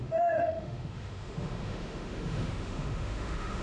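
A short shouted word about half a second in, then low steady background noise with no pad strikes, in a pause between punching combinations on focus mitts.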